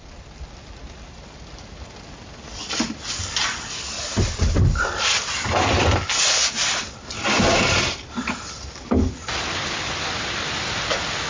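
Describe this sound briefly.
Rustling, rubbing and knocking as a person climbs about inside a camper van and handles a portable power station by its handle.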